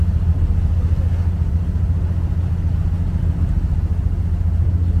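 A river water bus's engine running with a steady low drone, heard from on board.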